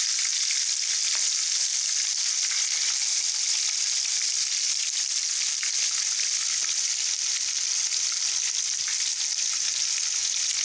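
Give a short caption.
Hot oil sizzling loudly and steadily as pieces of marinated chicken shallow-fry in a pan, the sizzle jumping up at once as the first piece goes into the oil.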